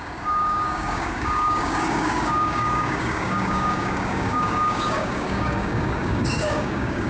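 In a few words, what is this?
garbage truck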